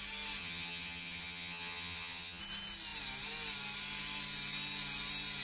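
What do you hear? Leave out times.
Dremel rotary tool with an abrasive cut-off disc cutting through a screw on a stepper motor's end bell: a steady high motor whine with grinding hiss.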